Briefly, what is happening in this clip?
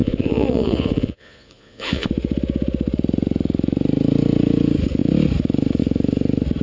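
Yamaha WR250F dirt bike's single-cylinder four-stroke engine running in a steady stream of firing pulses as the bike is ridden along a rough trail.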